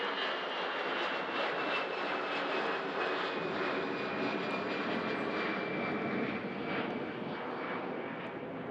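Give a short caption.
Twin-engine jet airliner climbing out after takeoff.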